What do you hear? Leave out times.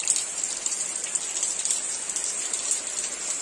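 Steady rain falling on grass and plants, an even hiss with scattered ticks of single drops.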